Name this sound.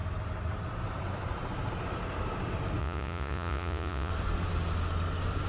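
air compressor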